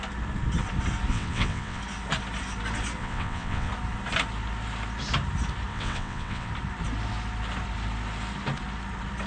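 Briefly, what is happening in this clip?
Diesel engine of a Caterpillar backhoe loader running steadily while its bucket digs into an earth bank.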